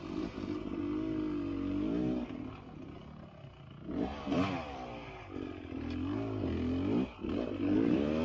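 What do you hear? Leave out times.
Dirt bike engine revving up and down in short bursts while picking its way over rough, rocky trail.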